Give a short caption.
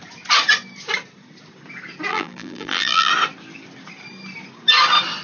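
Hinged wooden folding bed frame being unfolded and set down: its pine rails and metal piano hinges knock and clatter against each other and the concrete floor in a string of separate sharp knocks.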